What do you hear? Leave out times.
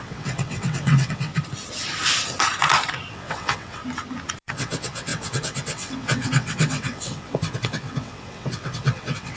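Coloured pencil scratching on paper while a drawing is shaded in.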